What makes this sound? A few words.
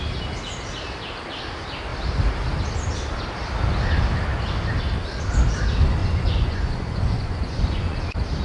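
bird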